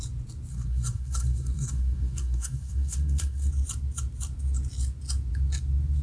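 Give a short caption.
A plastic comb's tip scratching and scraping against the scalp between locs in quick, short strokes, lifting dry flaking dandruff.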